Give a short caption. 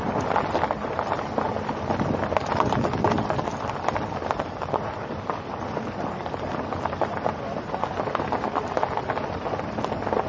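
Steady, rumbling wind noise buffeting the microphone while moving along a road, crackling throughout, with road noise underneath.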